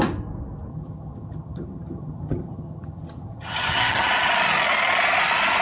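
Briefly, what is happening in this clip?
A few sharp knocks.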